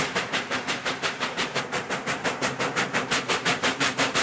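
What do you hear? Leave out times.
Steam locomotive working hard.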